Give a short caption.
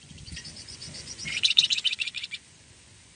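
Flamboyan songbird singing: four loud phrases of fast, rattling trilled notes, with single short rising chirps in between.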